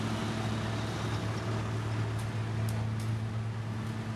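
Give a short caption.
Heavy diesel engines of a dump truck and asphalt paver running steadily while base-course aggregate is tipped into the paver.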